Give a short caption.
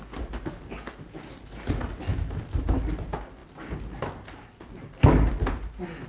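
Two actors grappling in a staged mock fight.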